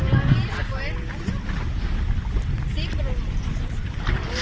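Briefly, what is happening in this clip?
Steady low rumble of wind and water on the microphone aboard a small boat at sea, with people's voices calling out briefly a few times.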